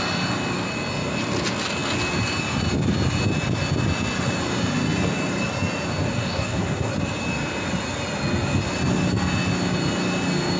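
Steady drone of machinery with a thin high whine, with a few knocks of handling about two and a half to three and a half seconds in. The sound cuts out abruptly near the end and resumes quieter.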